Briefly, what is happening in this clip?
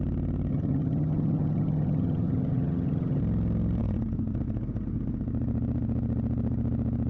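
Triumph Scrambler 1200 XC's 1200 cc parallel-twin engine running under way, heard from the rider's seat. The note is steady.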